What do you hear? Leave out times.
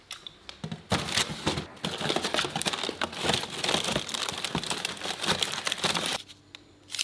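Rummaging through a freezer drawer.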